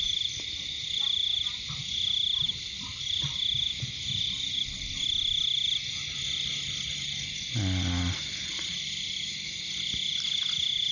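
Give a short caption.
Night insect chorus of crickets.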